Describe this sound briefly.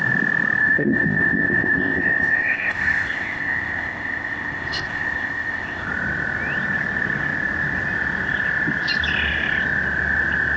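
Frogs calling in a steady, high, unbroken trill.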